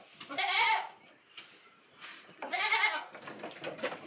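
Dairy goats bleating: two loud calls, one about a second in and another about three seconds in, followed by softer knocks and shuffling.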